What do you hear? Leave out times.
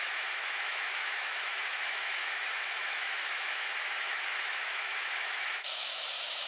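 Walkie-talkie static.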